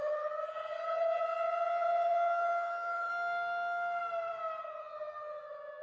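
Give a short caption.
Federal Signal 2001-DC rotating outdoor warning siren sounding the attack signal.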